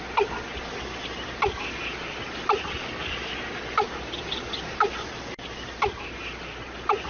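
Watercock calling: a regular series of short, sharp notes, each falling quickly in pitch, about one a second, seven in all. Faint higher chirping runs underneath.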